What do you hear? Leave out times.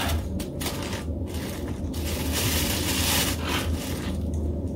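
Fresh coriander stalks and leaves crunching and tearing in short bursts.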